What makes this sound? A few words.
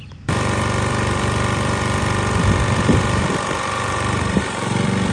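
lawn mower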